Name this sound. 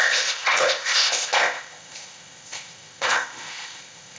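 skateboard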